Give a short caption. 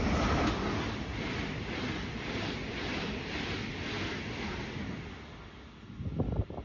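Deutsche Bahn ICE high-speed train passing through the station at speed without stopping.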